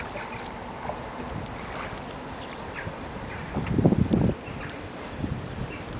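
Outdoor ambience from a canoe drifting on a calm river: a faint steady background with a few soft, high chirps, and a brief louder burst of low noise about four seconds in.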